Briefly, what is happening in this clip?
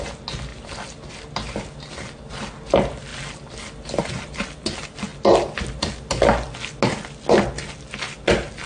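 Wooden spatula scraping and knocking against a stainless-steel mixing bowl as it stirs a thick chili-pepper seasoning paste.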